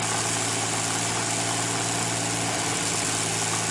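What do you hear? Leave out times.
Rolls-Royce Merlin 27-litre V12 aero engine running at a steady speed through its short open exhaust stubs while it turns its propeller.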